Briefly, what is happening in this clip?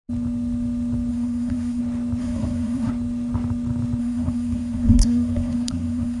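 A steady low-pitched hum, with faint computer mouse clicks scattered through.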